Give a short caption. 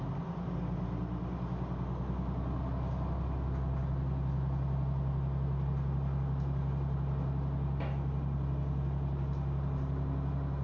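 Diesel railcar engine running under power, heard from inside the train, a steady low drone over the noise of wheels on rail.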